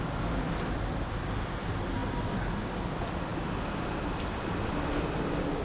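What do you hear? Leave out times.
Road traffic rumbling steadily.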